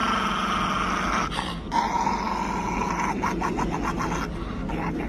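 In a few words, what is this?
dog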